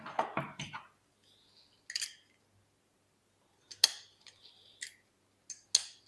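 Small copper pipe cutter being worked around a short length of copper pipe, giving a few separate metallic clicks and short scrapes.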